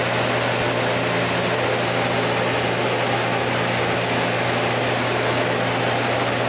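An electric fan running steadily, a constant hum under an even hiss, with a light click near the end.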